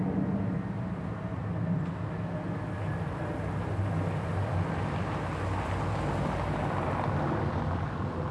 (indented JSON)
{
  "title": "Bissingen an der Teck, Deutschland - Bissingen an der Teck - Street setting, church bell",
  "date": "2014-08-10 14:27:00",
  "description": "Bissingen an der Teck - Street setting, church bell.\nBissingen was visited by R. M. Schafer and his team in 1975, in the course of 'Five Village Soundscapes', a research tour through Europe. So I was very curious to find out what it sounds like, now.\n[Hi-MD-recorder Sony MZ-NH900, Beyerdynamic MCE 82]",
  "latitude": "48.60",
  "longitude": "9.49",
  "altitude": "416",
  "timezone": "Europe/Berlin"
}